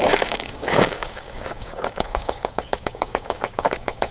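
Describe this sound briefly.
Hair cracking during an oiled head massage.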